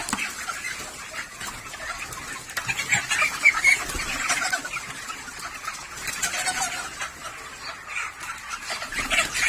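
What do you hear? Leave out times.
A large flock of broiler chickens clucking and chirping continuously, a dense overlapping chatter of short calls.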